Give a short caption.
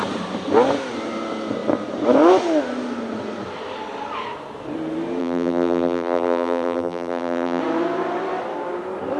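Historic racing cars going past one after another at speed, their engines revving hard, the pitch of each sweeping up and falling away as it passes.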